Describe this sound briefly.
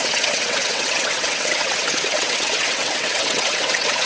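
Small forest brook flowing over rocks and fallen branches, a steady splashing of water.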